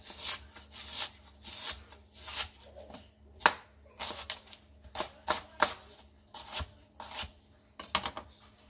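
Chef's knife slicing an onion on a plastic cutting board: irregular knife strokes, about two a second, each ending in a sharp tap as the blade meets the board.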